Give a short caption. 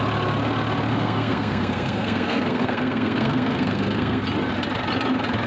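Old Mahindra 575 tractor's diesel engine running steadily with an even, knocking beat as the tractor drives along.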